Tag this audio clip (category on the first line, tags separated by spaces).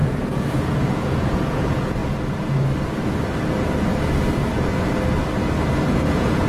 Soundscapes > Urban
urban ventilation ventilator